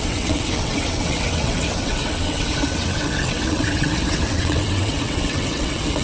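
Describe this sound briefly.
Tap water running from a wall faucet into a large plastic water jug, a steady stream filling it.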